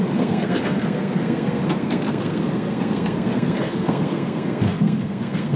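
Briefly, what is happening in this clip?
Airliner heard from the cockpit on its landing rollout: a steady roar of engines and runway noise.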